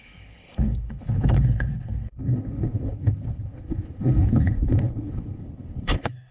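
Rumbling handling noise and wind buffeting on a GoPro mounted on a shotgun as the gun is picked up and carried, with rustling of dry grass and a sharp knock near the end.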